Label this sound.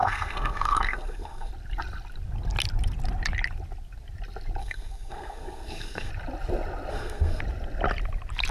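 water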